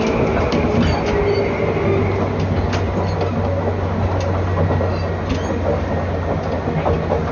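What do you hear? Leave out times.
Tokyu 8500 series electric train running, heard from inside the car.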